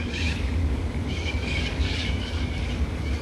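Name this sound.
waterbirds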